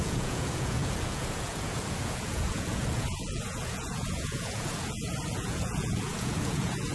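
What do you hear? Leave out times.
Steady rain with low rolling thunder.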